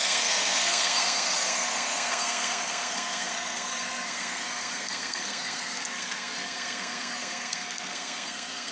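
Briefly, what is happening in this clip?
N scale model diesel locomotives running with DCC sound decoders.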